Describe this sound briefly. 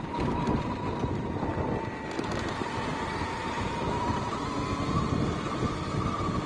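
Sur Ron Light Bee X electric dirt bike climbing a dirt trail: its electric motor whines steadily.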